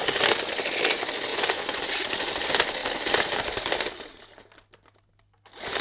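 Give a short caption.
A toy's small electric motor and plastic gears driven at high voltage, running fast with a dense rattling clatter.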